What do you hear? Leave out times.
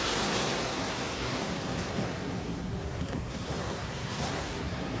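Small waves breaking and washing up on a sandy beach.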